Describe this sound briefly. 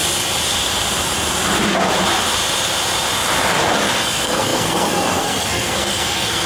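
Gas torch flame hissing steadily as it heats a steel bar clamped in a vise.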